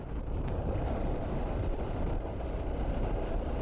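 Steady wind rush on the microphone over the running engine of a Hero XPulse motorcycle being ridden.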